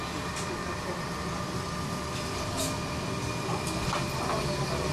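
Tram running, heard from inside the car: a steady rumble of wheels on the rails with a low motor hum that gets louder toward the end. Two sharp clicks about three and four seconds in.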